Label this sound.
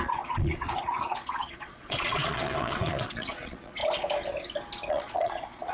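water tap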